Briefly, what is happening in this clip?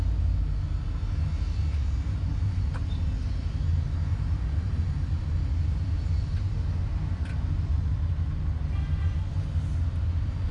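Steady low rumble of road traffic, cars and motorbikes running past on a busy city street, with a few faint clicks.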